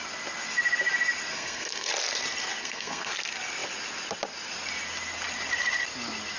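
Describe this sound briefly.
Night insects, crickets among them, chirping steadily in high, even trills.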